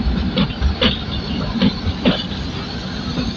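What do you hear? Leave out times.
Narrow-gauge Shimla toy-train coaches rolling slowly past, their wheels knocking over the rail joints.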